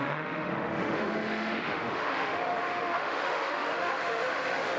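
Two drag-racing cars' V8 engines at full throttle, launching from the start line and accelerating hard down the strip; the loud engine noise comes in suddenly at the start and holds steady.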